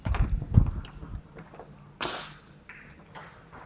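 Footsteps and low thumps on a bare floor, with one sharp knock about two seconds in, then fainter steps.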